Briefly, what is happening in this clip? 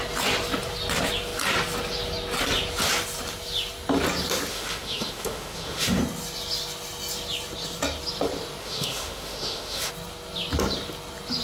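Thin wooden rolling pin knocking and clacking against a wooden board as flatbread dough is rolled out.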